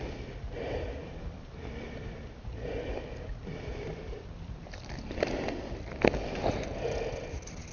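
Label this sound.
breathing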